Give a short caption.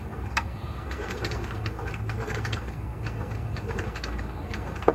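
Antique Singer sewing machine turned by a hand crank, its needle bar and shuttle mechanism clattering steadily.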